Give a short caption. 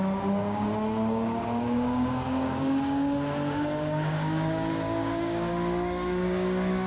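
Nissan 350Z's 3.5-litre V6 making two full-throttle pulls on a chassis dyno during tuning.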